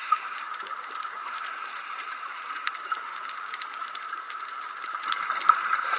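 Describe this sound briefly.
Underwater scuba breathing through a regulator.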